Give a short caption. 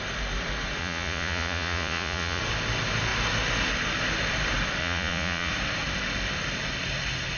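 Motorcycle engine running at riding speed, its revs rising and falling through the bends, under a steady rush of wind on the microphone.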